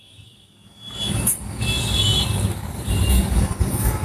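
Low rumbling background noise that comes up about a second in and carries on unevenly.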